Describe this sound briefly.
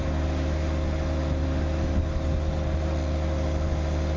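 Amphibex 400 amphibious dredger's diesel engine running steadily at constant speed while dredging, a low, even hum with unchanging pitch.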